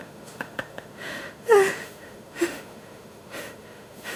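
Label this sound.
laughter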